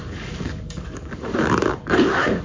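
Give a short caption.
Backpack zipper being pulled open and shut over a compartment, in several short swishing strokes.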